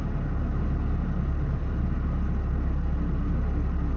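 Perodua Kancil engine idling with the air-conditioning on, a steady low rumble through its newly replaced rear exhaust muffler.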